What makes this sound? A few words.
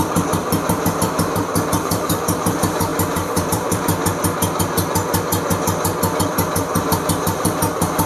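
motorcycle engine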